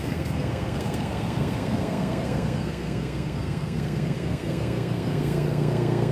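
Low, steady hum of a motor vehicle engine running, growing louder near the end.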